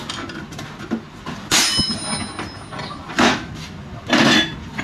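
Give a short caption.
Irregular clinks, knocks and taps of steel parts being handled as an angle grinder is seated in a steel angle-iron cut-off stand and short lengths of angle iron are set against it. A few knocks are louder, and one late on rings briefly.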